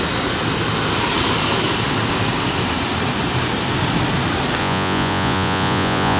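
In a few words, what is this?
road traffic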